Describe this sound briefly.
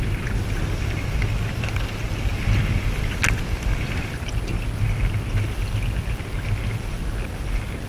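Kayak paddling.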